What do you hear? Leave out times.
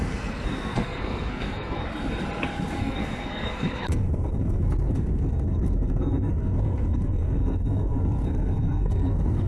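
Jet engines whining on the airport apron.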